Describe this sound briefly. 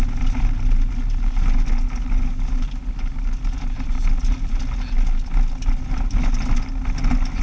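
Car driving on an unsealed dirt road, heard from inside the cabin.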